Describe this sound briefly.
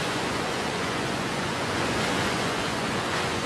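A large waterfall pouring: a steady, even rush of water noise that does not rise or fall.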